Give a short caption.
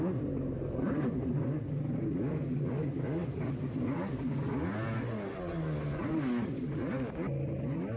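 Jet ski engine running hard, its pitch rising and falling again and again as the throttle is worked through the waves, over the hiss of spray and wind rushing past.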